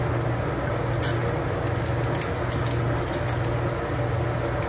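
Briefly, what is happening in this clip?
Rotary wheel cutter rolling through the crust of a slice of white bread, giving a scattered series of faint clicks and ticks, over a steady low hum.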